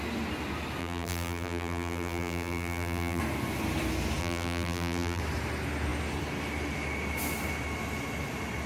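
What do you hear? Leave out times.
Electric multiple-unit trains at a station platform.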